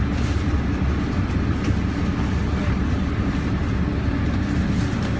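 Parked tour coach's engine idling: a steady low rumble.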